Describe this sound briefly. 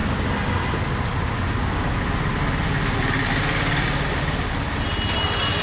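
Busy city street traffic: a steady low rumble of engines.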